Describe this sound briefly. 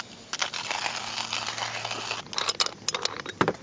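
Metal clinks and knocks of a Bialetti aluminium moka pot being handled and put together, its parts tapping against each other and a metal surface.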